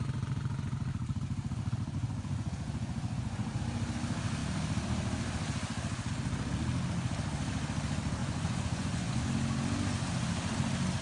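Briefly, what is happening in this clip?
ATV engines revving hard and unevenly as the quads churn through deep mud holes, pitch rising and falling with the throttle.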